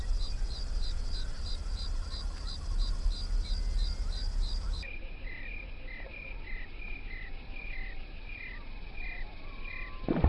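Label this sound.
pond chorus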